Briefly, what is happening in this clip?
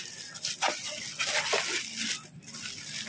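Plastic packaging wrap rustling and crinkling in irregular bursts as an electric coffee grinder is pulled out of its bag and foam packing.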